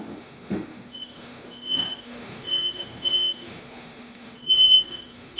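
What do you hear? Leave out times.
Paint roller on an extension pole squeaking with short high chirps, about a dozen times, as it rolls paint onto a wall.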